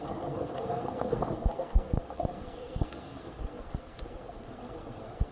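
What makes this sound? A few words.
scuba regulator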